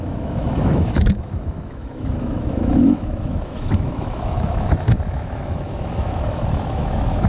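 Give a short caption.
Off-road dirt bike engine heard from a camera mounted on the bike while riding a rough trail.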